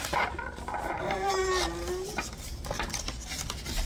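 A small child's drawn-out vocal sound, held on one pitch for about a second, with the rustle and tap of paper bills being handled.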